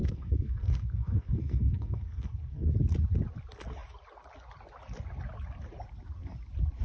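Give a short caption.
Horse grazing close to the microphone.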